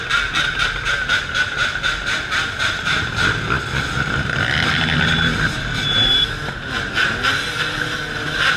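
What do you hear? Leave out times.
Many enduro dirt-bike engines running as a pack of riders rolls past at low speed.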